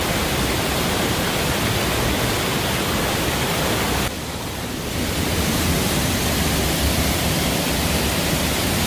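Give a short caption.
Waterfall pouring into a plunge pool.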